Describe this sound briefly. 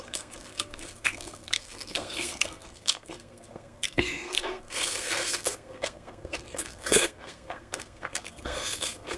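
A person eating rice and curry by hand: steady chewing and wet mouth sounds, with many short crunches and smacks.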